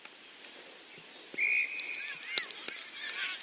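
Open-air ambience of a junior football oval: a short, steady, high whistle about one and a half seconds in, then two sharp knocks a little after, with faint scattered distant calls around them.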